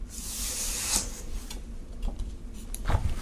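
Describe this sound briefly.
A thin plastic comic-book bag crinkling and clicking as it is opened and handled.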